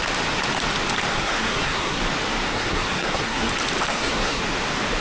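Steady rush of a strong river current, with a few brief splashes from a hooked brook trout thrashing at the surface, the last ones about four seconds in.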